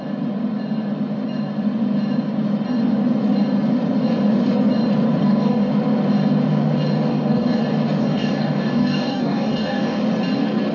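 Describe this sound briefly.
Diesel locomotive running at low speed in the street.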